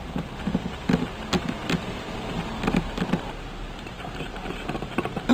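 Steady rain with scattered light drops and taps. A brief voice sound comes near the end.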